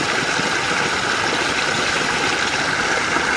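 A small trickle of water falling over rocks into a shallow creek pool, splashing and babbling steadily.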